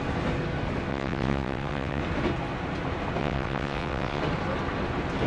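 JNR 165 series electric multiple unit running at speed, heard from inside a passenger car: steady wheel-and-rail running noise with a light clickety-clack.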